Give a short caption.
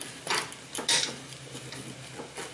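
Scattered small metallic clicks and clinks of a lock washer and nut being fitted by hand onto the starter generator's tension bolt.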